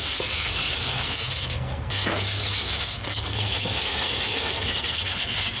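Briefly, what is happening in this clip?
Hand wet-sanding of a cured Marine-Tex epoxy patch in fiberglass gelcoat with fine-grit wet sandpaper: an even, high-pitched hiss in three long stretches, with short pauses and a few light taps between them.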